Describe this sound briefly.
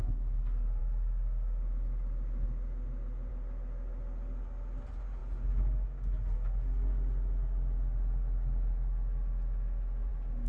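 Engine of a Stinger Stacker 8500 self-propelled bale stacker running, heard inside its cab: a steady low drone with fainter tones coming and going above it. A few sharp knocks cut through.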